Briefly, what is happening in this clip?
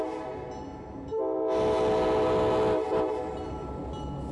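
Multi-chime air horn of the Arkansas & Missouri Alco C420 No. 68 sounding three blasts: two short ones.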